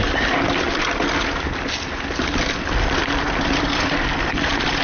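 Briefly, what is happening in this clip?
Mountain bike being ridden along a dirt trail: steady rolling noise with a low hum, and frequent knocks and rattles as the bike goes over bumps.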